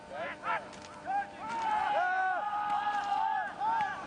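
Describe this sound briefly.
Voices of players and spectators at an American football game calling and shouting across the field.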